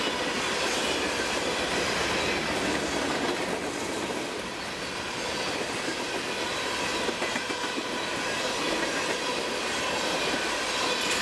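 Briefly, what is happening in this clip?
CSX manifest freight train's tank cars and covered hoppers rolling past at speed: a loud, steady rumble of wheels clicking over the rail joints, with a steady high-pitched ring over it.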